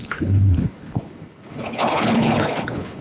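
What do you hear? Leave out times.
Sheets of paper being handled and set down on a desk.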